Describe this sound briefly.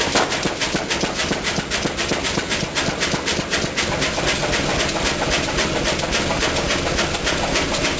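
A 1924 Chicago Pneumatic 50 hp horizontal diesel engine running steadily, with a rapid, even mechanical clatter over a low hum.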